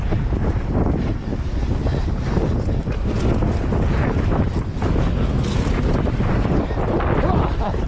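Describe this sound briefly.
Wind buffeting the microphone, a steady low rumble throughout.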